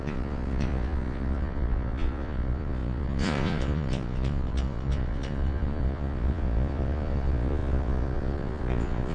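Urban construction-site ambience: a steady low rumble with scattered light clicks and ticks, and one louder, sharp hit about three seconds in.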